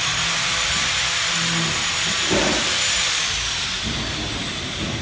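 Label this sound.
hiss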